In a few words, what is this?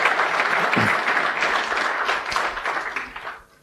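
applause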